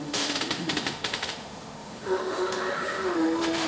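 A rapid fluttering burst of clicks, then about two seconds in a long, wavering animal call that drops in pitch at the end.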